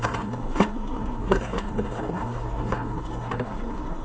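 Steady low hum of a car cabin, with a few scattered light clicks and rustles of someone moving about and handling things in the driver's seat.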